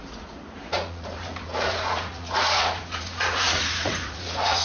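Objects being handled on a wooden floor: a series of rustling, scraping bursts, with a low steady hum coming in about a second in.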